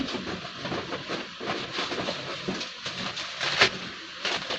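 Hands rummaging for a small part of a laptop cooling pad: irregular rustling and small clicks, loudest about four seconds in.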